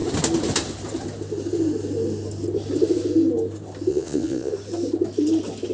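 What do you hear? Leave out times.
Domestic pigeons cooing continuously, many birds overlapping.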